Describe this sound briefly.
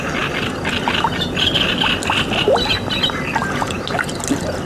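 Birds chirping and singing with frogs calling, a steady chorus of small high chirps.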